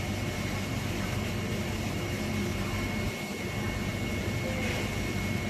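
Steady mechanical drone with a low hum and a thin, constant high whine, holding level throughout.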